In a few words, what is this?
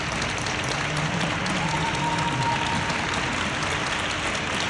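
audience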